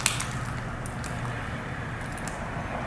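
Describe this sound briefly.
Footsteps crunching over debris and grit on a floor, heard as irregular sharp crunches.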